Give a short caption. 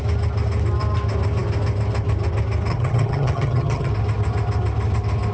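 Abra's diesel engine idling, a steady low hum with an even drone that holds through.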